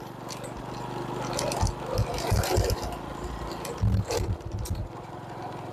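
Motorcycle engine running steadily while riding over a rough, broken road, with low thumps and a few sharp knocks and rattles from the bumps.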